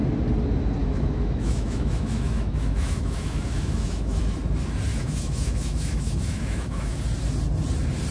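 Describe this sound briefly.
Hand sanding of Bondo body filler on a car's quarter panel: sandpaper on a small hand block scraping back and forth in continuous strokes.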